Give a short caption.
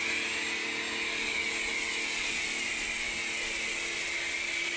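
Electric pressure washer running with a foam cannon attached: a steady motor and pump hum under the hiss of the foam spray.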